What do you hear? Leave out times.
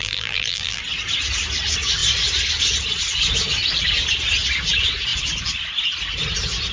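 A large flock of budgerigars chattering and warbling all at once: a dense, unbroken high twittering.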